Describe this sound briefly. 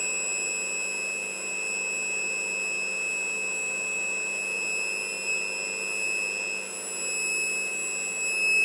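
A steady, high-pitched whistle holding one unchanging tone, coming from the engine bay of a 2002 Volvo S80 that is switched off.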